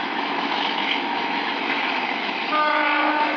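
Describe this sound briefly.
Alco RSD-39 diesel locomotive hauling a train away.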